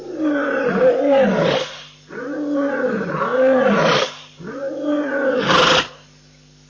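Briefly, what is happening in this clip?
Lion roaring.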